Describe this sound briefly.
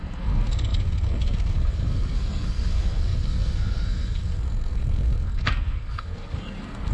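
Electric city bike ridden on pavement under power, with a heavy low rumble of wind on the microphone and rattles from the bike.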